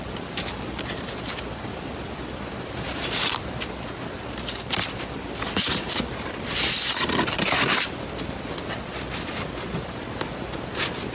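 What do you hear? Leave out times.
Sheets of thick patterned scrapbook paper handled by hand, fanned, slid over one another and flicked. The result is bursts of dry rustling and swishing with a few sharp snaps, separated by quiet pauses.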